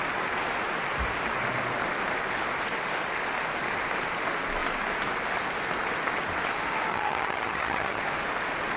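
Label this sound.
applause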